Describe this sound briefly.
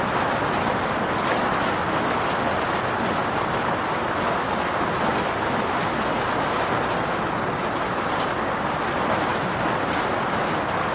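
Rain falling steadily on a roof: an even, unbroken hiss of many drops.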